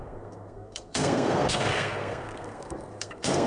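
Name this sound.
rifle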